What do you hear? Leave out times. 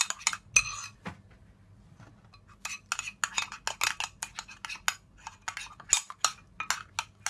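Metal spoon stirring a thick barbecue-sauce mixture in a ceramic bowl, scraping and clinking against the bowl in quick runs.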